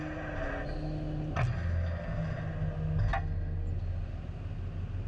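Tow truck's engine idling steadily, with two sharp clicks about a second and a half apart.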